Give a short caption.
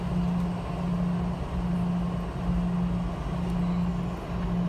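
Cabin noise inside a Boeing 717-200 airliner taxiing: a steady low rumble and hiss from the jet engines and airframe.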